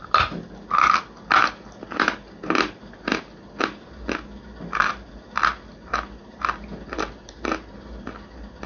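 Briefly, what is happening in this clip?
Chewing a bite of dry Belaya Gora (White Mountain) edible white clay.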